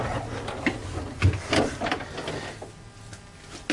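Scattered knocks and clicks of someone climbing down a ladder into a boat's engine room, over a faint low hum that stops about halfway through.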